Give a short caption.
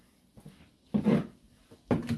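Irregular knocks and taps from carpet being fitted on a staircase. Dull, heavy thuds come first.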